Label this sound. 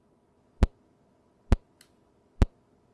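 test signal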